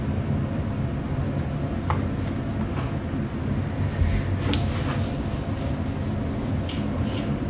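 Steady low hum of a small room, with scattered clicks and rustles from someone moving close to a phone microphone as she gets up from a desk, the busiest stretch about three and a half to four and a half seconds in.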